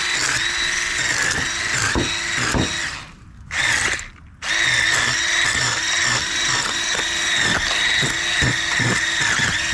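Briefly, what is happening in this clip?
Handheld electric fish scaler running with a steady whine, scraping the scales off a large sheepshead, with sharp clicks as it works.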